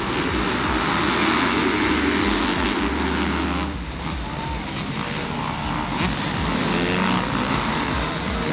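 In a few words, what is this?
dirt bike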